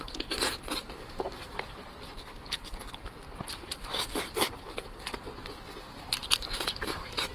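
Close-up eating sounds of a person biting, tearing and chewing a piece of braised meat: irregular wet mouth smacks and small clicks.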